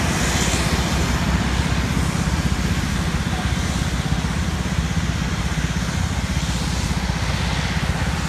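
Wind buffeting the phone's microphone in a steady, fluttering rumble, over the distant even drone of a small twin-turboprop commuter plane's engines as it taxis out for takeoff.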